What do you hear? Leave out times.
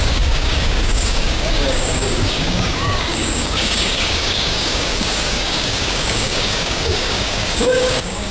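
Outdoor ambience of faint murmuring voices and birds chirping.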